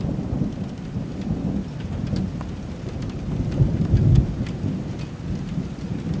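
Rolling thunder from a cloud-to-cloud lightning flash about 6 km away: a low rumble that swells, peaks about four seconds in, then eases off. Rain falls throughout, with the ticks of single drops.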